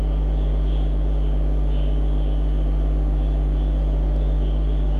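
Steady low hum that does not change, loud and with a strong deep drone underneath, and a faint hiss higher up that swells and fades.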